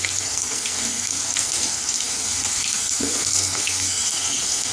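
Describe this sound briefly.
Battered drumstick-flower pakoras deep-frying in hot oil: a steady sizzle with scattered crackling pops. A wooden spatula turns them in the pan.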